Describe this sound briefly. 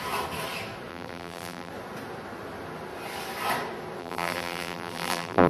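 Pencil scratching along a flexible rule held against a wooden paddle blank, with scrapes and rubbing of the rule on the wood.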